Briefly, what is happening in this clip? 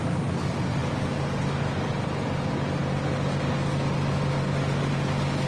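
A motor running steadily under a rush of noise.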